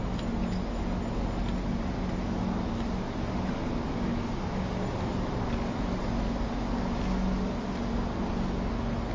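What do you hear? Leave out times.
Singapore MRT train running: a steady hum with a low rumble.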